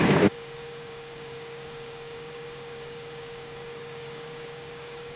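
Room noise of an audience moving about and leaving cuts off abruptly under half a second in, leaving near silence with a faint steady tone.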